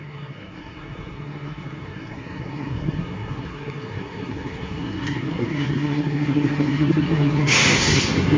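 SM42 diesel shunting locomotive's engine running, getting steadily louder as it approaches and draws level hauling flat wagons. A short loud hiss of air cuts in about seven and a half seconds in.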